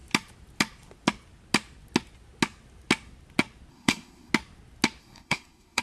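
A machete striking a wooden stake again and again in a steady rhythm, about two blows a second, the last few softer before they stop near the end.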